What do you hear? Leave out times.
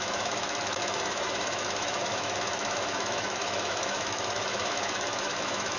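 16mm film projector running: a steady mechanical clatter and whir from the film transport, unchanged throughout.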